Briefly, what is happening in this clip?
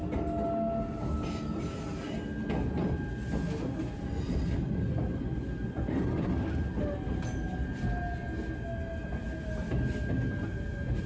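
Joetsu Line train braking into a station, heard from inside the carriage.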